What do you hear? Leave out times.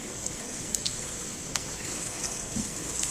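Corn tortillas frying in shallow hot oil in a skillet.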